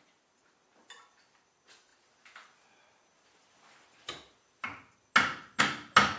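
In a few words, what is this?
hammer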